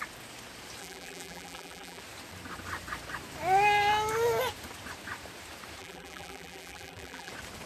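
Farm poultry giving one drawn-out call about halfway through, lasting about a second and rising slightly in pitch, with a few faint clicks around it.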